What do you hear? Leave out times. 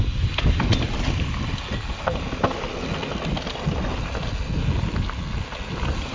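Mountain bike riding a dirt trail: wind buffeting the action camera's microphone over a steady rumble of tyres on dirt and gravel.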